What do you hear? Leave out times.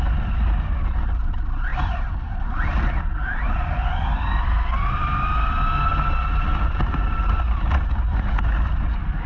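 Whine of a Traxxas Raptor R RC truck's brushless motor, picked up by a camera mounted on the truck, rising and falling in pitch as the throttle is worked, over a steady low rumble of wheels and wind.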